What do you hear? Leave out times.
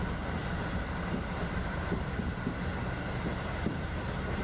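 Steady running noise heard inside a limited express train car moving at speed, with wheels on the rails and occasional faint rail clicks.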